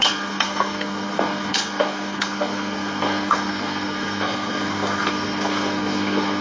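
Samsung WF8804RPA front-loading washing machine with its drum turning under a steady motor hum, during the 800 rpm inter spin. The dirt bike gear in it tumbles and knocks sharply against the drum, mostly in the first half.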